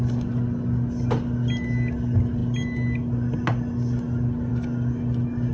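Checkout register's barcode scanner beeping twice, about a second apart, as coupons are scanned in, over a steady low hum. A few sharp clicks come through, the loudest about three and a half seconds in.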